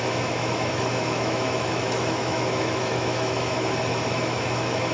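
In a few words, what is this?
hum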